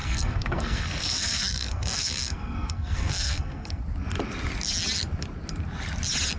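Water lapping and slapping against a kayak's hull in short, irregular splashes, over a steady low rumble of wind on the microphone.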